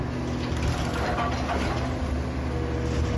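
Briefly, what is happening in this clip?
Komatsu hydraulic excavator's diesel engine running steadily with a hydraulic whine, under many sharp knocks and crashes of building debris being broken and moved during demolition.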